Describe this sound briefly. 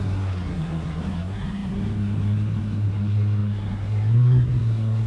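Motorboat engines running: a low rumble.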